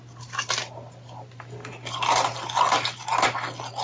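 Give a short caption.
Close-up crunching and chewing of mouthfuls of powdery shaved ice, a dense crackle in runs, with a red plastic spoon scraping and scooping the ice on a plate.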